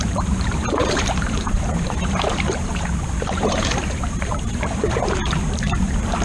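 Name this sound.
kayak paddle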